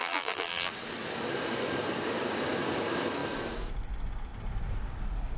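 Road traffic noise: a loud, even rush of passing traffic starts suddenly. About three and a half seconds in it gives way to the steady low rumble of a car driving.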